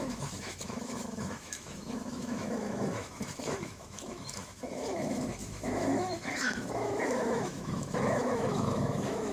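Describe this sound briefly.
French bulldog puppies and an adult French bulldog growling in rough play, a near-continuous rough grumbling.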